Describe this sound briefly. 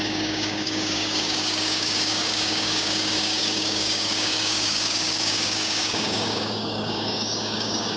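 Mahindra 475 tractor running steadily under load, driving a belt-and-pulley kutti machine that cuts dry crop stalks, with a constant low hum and a clatter of machinery.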